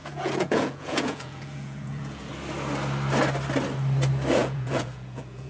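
Several short clicks and knocks of parts and tools being handled in a car's engine bay, over a steady low hum that grows louder toward the middle.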